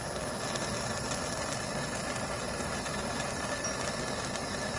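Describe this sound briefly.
Gas torch burning steadily with an even rushing noise, its flame played into a crucible to melt gold.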